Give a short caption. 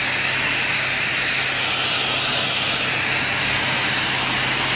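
High-pressure water jet at 500 bar blasting, a loud steady hiss over the constant hum of the jetting pump's engine.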